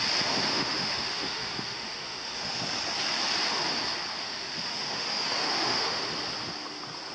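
Wind blowing across the microphone over the wash of sea waves, the noise swelling and easing a few times, with a steady high hiss throughout.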